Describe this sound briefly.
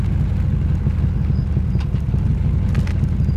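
Touring motorcycle engine running at road speed, with wind rumble on the microphone.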